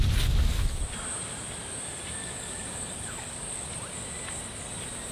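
A loud low rumble for about the first second, which stops abruptly. Then crickets trill steadily in one continuous high-pitched tone, with a few faint short chirps.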